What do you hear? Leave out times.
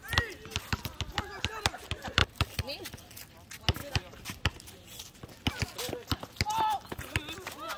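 Players' voices calling out during an outdoor volleyball game, with frequent sharp knocks and smacks, including the ball being struck.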